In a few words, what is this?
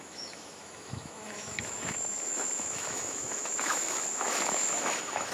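insects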